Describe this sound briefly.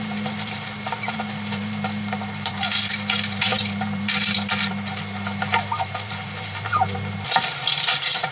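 Osceola wild turkeys pecking and scratching at feed on a hard feeder pad: clusters of small sharp clicks and scrabbling over a faint steady hum.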